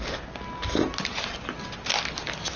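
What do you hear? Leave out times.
Sandwich being eaten out of a paper wrapper: soft rustling of the paper and a couple of crunching bites.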